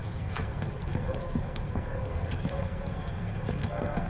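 Knife carving into the breast of a whole roast chicken held with a fork, making faint, scattered small clicks and moist squishing of skin and meat.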